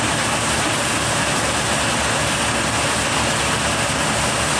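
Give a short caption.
Combine harvester working close by as it cuts wheat: a steady, dense mechanical din of engine, header and threshing.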